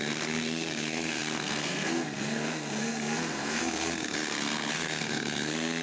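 Radio-controlled model airplane's engine and propeller running, its pitch wavering up and down with the throttle as the plane hovers nose-up.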